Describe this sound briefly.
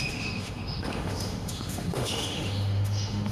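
Tennis ball bounced and struck with rackets on an outdoor hard court.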